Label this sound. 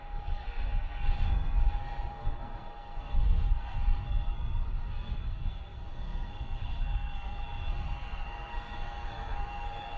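aircraft engine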